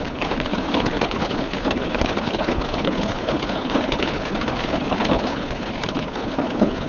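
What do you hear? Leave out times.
Steady rain on window glass, heard from inside: an even hiss threaded with many small drop taps.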